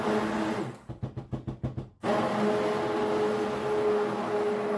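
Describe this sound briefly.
Stick (immersion) blender running in a tub of cold process goat milk soap batter, blending the oils and lye solution toward emulsion.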